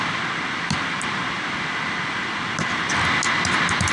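Computer mouse and keyboard clicks while selecting and deleting objects: two sharp clicks about a second apart and then near three seconds, followed by a few lighter ticks, over a steady faint hiss.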